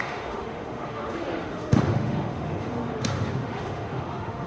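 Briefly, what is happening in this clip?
Youth indoor soccer game: players and onlookers shouting now and then, with several sharp thuds of the ball being kicked.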